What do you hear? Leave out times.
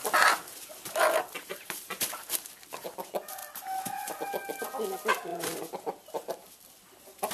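Chickens clucking and calling.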